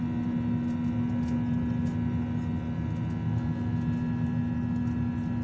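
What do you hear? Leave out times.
An airliner's jet engines at takeoff power, heard from inside the cabin: a loud, steady rush with a droning hum.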